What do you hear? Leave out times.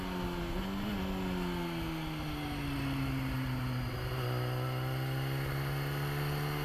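BMW S1000RR inline-four engine running at highway speed, about 70 mph, heard through a Sena 30K helmet intercom microphone with wind noise underneath. The engine note sags and climbs slowly in pitch a few times as the throttle changes.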